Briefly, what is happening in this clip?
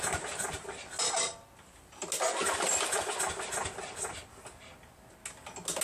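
Briggs & Stratton 6.75 engine on a Craftsman vac chipper being pull-started again and again.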